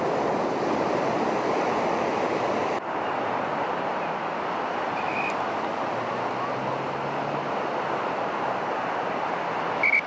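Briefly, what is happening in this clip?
Surf breaking and washing up a sandy beach: a steady rushing noise that shifts abruptly a couple of times.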